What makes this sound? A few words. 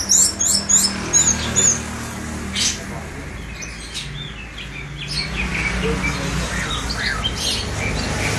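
orange-headed thrush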